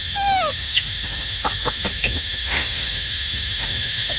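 Baby macaque giving a single short cry that falls in pitch, about half a second in, over a steady insect drone; a few faint clicks follow.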